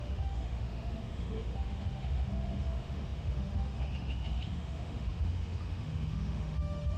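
Outdoor wind ambience: a steady low wind rumble on the microphone, with faint bird chirps over it. A quick run of short chirps comes about three and a half seconds in.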